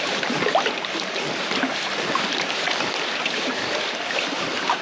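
Seawater lapping and gurgling at the shoreline: a steady wash with many small, irregular splashes and drips.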